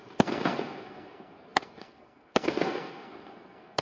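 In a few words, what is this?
fireworks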